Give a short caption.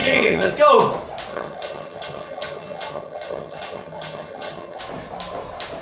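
Jump rope turning steadily.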